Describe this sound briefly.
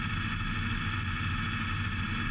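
WISSOTA modified dirt-track race car's V8 engine running steadily at low revs while the car rolls slowly.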